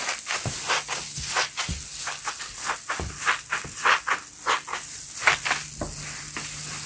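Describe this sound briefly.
Hands squishing and squeezing through thick soap suds in a basin, an irregular run of soft wet squelches and foam crackles.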